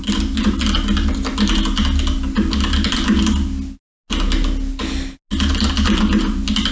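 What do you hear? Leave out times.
Typing on a computer keyboard: quick, irregular keystroke clicks over a steady low electrical hum. The sound cuts out to dead silence briefly a few times.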